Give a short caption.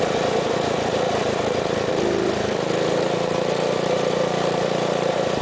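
A minibike's small engine running steadily under way.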